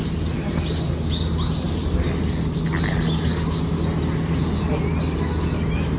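A bird singing a fast run of short, downward-slurred high notes, about five a second, for some five seconds, over a steady low background hum.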